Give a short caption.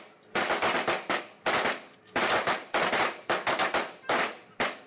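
M4 carbines firing from several shooters on the line.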